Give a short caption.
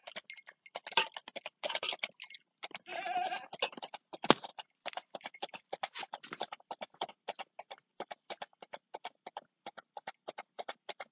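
A dog lapping a milky gruel from a steel bowl.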